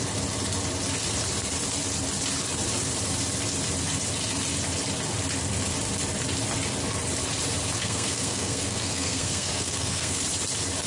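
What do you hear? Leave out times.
Whole fish frying in hot oil in a frying pan, along with galangal and lime leaves, sizzling steadily. A few sharp clicks come from a metal spatula touching the pan as the fish are moved.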